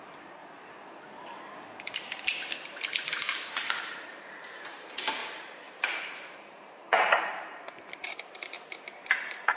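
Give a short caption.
Handling noises on a kitchen counter: scattered clicks, light clinks and short rustles as a sauce bottle and small dishes are moved about.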